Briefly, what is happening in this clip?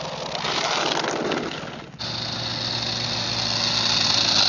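Brushless-motor RC monster truck running on a 3S LiPo.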